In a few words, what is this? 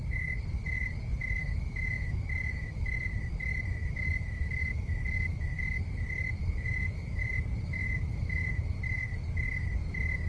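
chirping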